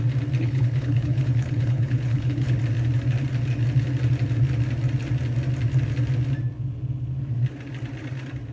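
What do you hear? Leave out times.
Domestic electric sewing machine running, stitching through thick sweater knit with a rapid, even needle rhythm over its motor hum.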